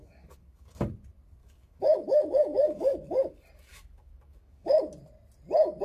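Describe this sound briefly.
A dog barking in quick runs of several barks.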